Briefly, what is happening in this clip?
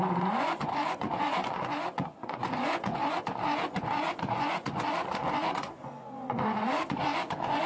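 Nissan GT-R's twin-turbo V6 revved hard while standing still, its pitch falling and climbing again between blips, with a dense crackle of pops from the exhaust throughout.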